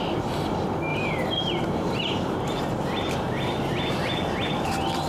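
A small bird calling over a steady low background rumble, with a few scattered chirps and then a quick run of about five repeated notes near the middle.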